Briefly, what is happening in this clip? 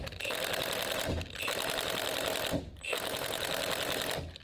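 Milwaukee M18 cordless impact driver hammering in about five bursts with short pauses as it backs out the case bolts on a Kohler Command engine.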